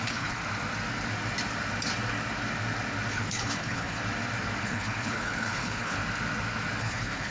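Onion, garlic and oyster-soy sauce simmering in a wok over a gas stove: a steady low hum and hiss with a few faint pops and clicks.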